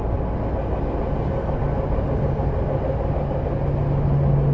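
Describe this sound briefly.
Tobu 10030 series electric train running, heard from inside the car.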